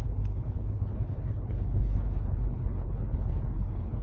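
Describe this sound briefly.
Car driving at road speed, heard inside the cabin: a steady low rumble of tyres and engine.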